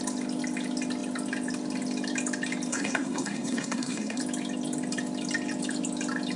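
Aquarium filter running: water trickling and dripping into the tank over a steady low hum from its pump.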